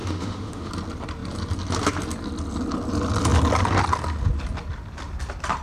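Kick scooter wheels rolling over asphalt, a low rumble that grows louder to a peak a little past halfway and then fades, with scattered clicks and knocks.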